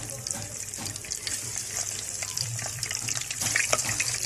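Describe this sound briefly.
Spice-coated boiled eggs frying in hot ghee in an aluminium pot: a steady sizzle with many small crackling pops as the eggs are added one by one.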